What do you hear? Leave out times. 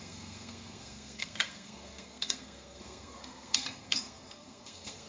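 Pipe wrench and hands working a chrome wall mixer onto its wall connections: scattered sharp metallic clicks and clinks.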